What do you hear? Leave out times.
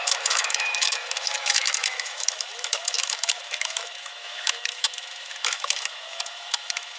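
Fast-forwarded bench handling of a computerized sewing machine under service: a rapid, irregular scatter of clicks, taps and knocks as parts, covers and tools are picked up and set down.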